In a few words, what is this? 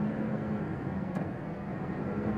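truck engine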